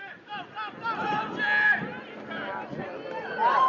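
Several people shouting at once over open-field play in a rugby match, with loud calls about two seconds in and again near the end.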